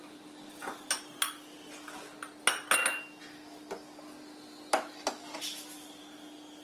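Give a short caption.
Glass dessert cups clinking as they are handled and set down on a stone countertop, along with a metal ladle knocking against a steel pot: a scattering of sharp clinks.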